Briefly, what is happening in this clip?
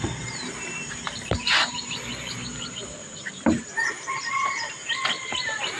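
Birds chirping and calling over a steady high insect buzz, broken by a few sharp knocks.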